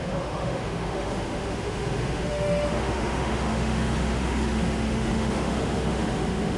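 A steady engine hum over an outdoor background noise, slowly getting louder.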